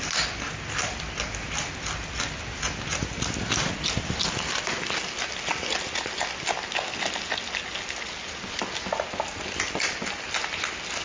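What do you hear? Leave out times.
Fennec fox chewing and crunching its food: quiet, irregular crunches and clicks.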